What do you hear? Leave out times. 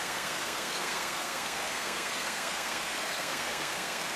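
Steady, even rushing noise, like falling water.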